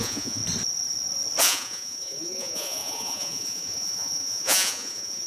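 Two sharp cracks of a golf iron striking the ball, about three seconds apart, over a steady high-pitched trilling of night insects.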